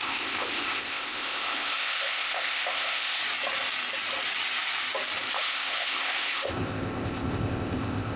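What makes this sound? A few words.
frying pan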